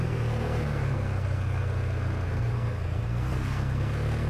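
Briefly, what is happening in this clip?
ATV engine running while riding a trail.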